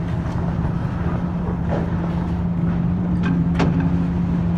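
Kobelco excavator's diesel engine running steadily under load as its bucket tears into a building's wooden roof framing, with sharp snaps and crashes of breaking timber about two seconds in and twice in quick succession near four seconds, the last the loudest.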